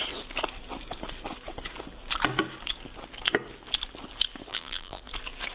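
Close-miked eating sounds: wet chewing and lip smacks with many irregular clicks, along with braised meat being torn apart in plastic-gloved hands.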